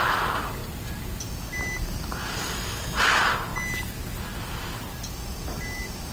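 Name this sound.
patient monitor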